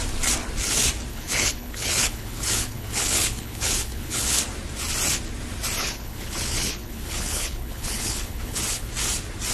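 Rhythmic scratchy brushing strokes close to the microphone, about three a second, an ASMR trigger sound.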